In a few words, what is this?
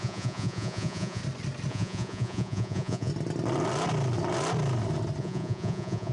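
motorcycle engine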